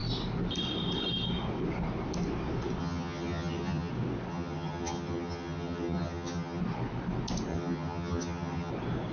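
Computer keyboard keystrokes and mouse clicks, sparse and irregular, with gaps of a second or more between them.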